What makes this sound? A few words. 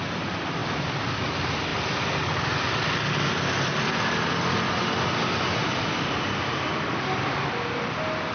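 road traffic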